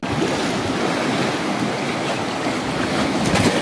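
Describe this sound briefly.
Wind buffeting the microphone over the steady wash of sea water against a concrete sea wall.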